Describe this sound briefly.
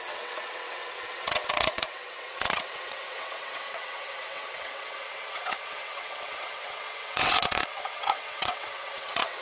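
Plastic panels and snap connectors of a cube storage cabinet being handled and fitted together, giving sharp clicks and knocks in scattered single hits and short clusters, over a steady hum.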